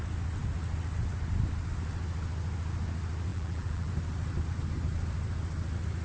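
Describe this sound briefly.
Fast, shallow mountain river rushing over rocks and rapids: a steady roar of water.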